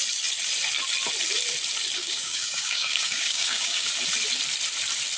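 Fish pieces deep-frying in hot oil in an aluminium kadai: a steady, even sizzle of bubbling oil.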